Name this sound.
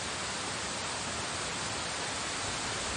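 wind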